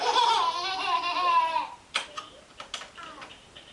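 Baby girls giggling: one long, high squealing laugh for about the first two seconds. A few short, quieter sounds follow.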